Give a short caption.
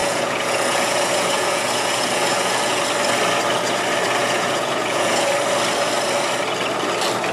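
Wood lathe running with a turning tool cutting a spinning cherry finial blank: a steady motor hum under a hissing scrape from the cut, which breaks off briefly several times as the tool is lifted and set back on the wood.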